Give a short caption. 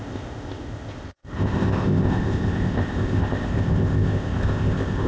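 Class 37 diesel locomotive 37227's English Electric V12 engine growing louder as the locomotive comes up alongside, with a few metallic clanks.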